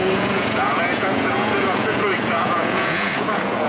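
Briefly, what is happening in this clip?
Several autocross race cars' engines revving hard, their pitch rising and falling again and again as the drivers shift gears, with more than one car heard at once.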